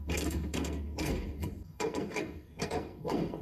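Steel combination wrench clicking and clinking on the brake line flare nuts of an adjustable brake bias valve as the fittings are tightened: a string of about six sharp metallic clicks, the loudest about a second in and again near the end.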